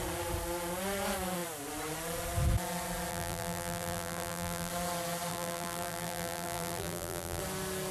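DJI Mavic 2 Pro drone hovering overhead, its propellers giving a steady multi-tone buzz. The pitch sags and climbs back about one and a half seconds in and shifts slightly near the end, with a short low thump about two and a half seconds in.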